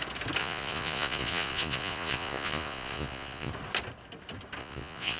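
Rain striking a vehicle's windshield and body, heard from inside the cabin: a steady rushing wash with many scattered sharp drop hits, the loudest about three and a half seconds in.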